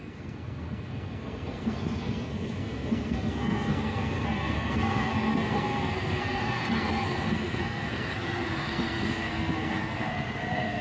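Odakyu 3000 series electric train running in along the platform, with a low rumble and irregular clacks of wheels over the rail joints. A motor whine drops in pitch near the end as the train slows.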